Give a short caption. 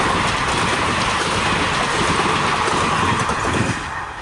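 WAP4 electric locomotive sounding its horn in three blasts, the last one dropping in pitch as it passes.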